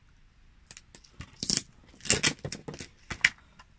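Thin clear plastic sheets and sellotape crinkling and crackling as they are handled, in a handful of short crisp bursts, the strongest about two seconds in.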